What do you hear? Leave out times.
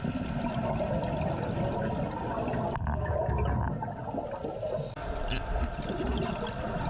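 Water sloshing and gurgling in a continuous, uneven rush.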